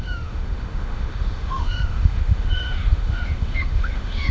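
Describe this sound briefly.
A flock of birds calling in rapid, repeated squawks.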